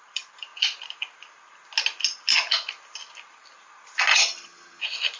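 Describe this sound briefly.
Small metal clicks and taps as the tobacco cutter's blade is fitted onto its base.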